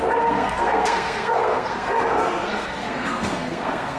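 A dog barking several times in quick succession, amid voices.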